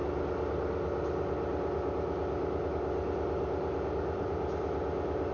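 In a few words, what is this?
locomotive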